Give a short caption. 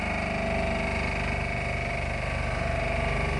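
Bruce SGV-400 hydraulic vibratory hammer vibrating a steel pile down into sand: a loud, steady mechanical drone with a steady whine on top.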